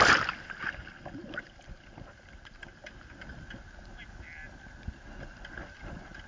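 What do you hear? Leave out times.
Water sloshing and knocking around a pedal boat.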